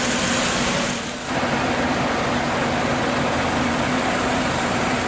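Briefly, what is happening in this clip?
A steady hum of idling vehicle engines.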